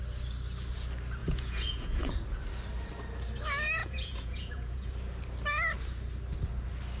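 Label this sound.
cat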